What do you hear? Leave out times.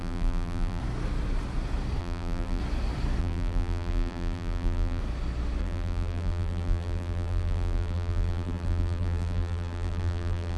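Steady low rumble of engines and road traffic, with a faint steady hum over it.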